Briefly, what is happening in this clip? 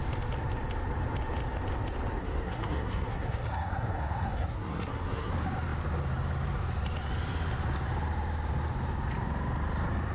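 Motorcycle engine running while riding, its note slowly rising and falling with the throttle, under a heavy rumble of wind on the microphone.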